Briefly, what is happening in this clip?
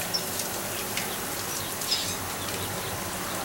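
Garden hose spraying water onto plants.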